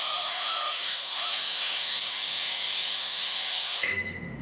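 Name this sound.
power tool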